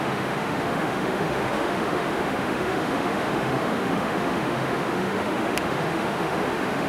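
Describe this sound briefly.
Steady hiss of background noise.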